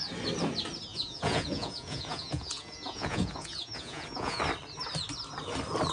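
Birds chirping rapidly and continually in short, high, falling notes, with farmyard chickens clucking now and then.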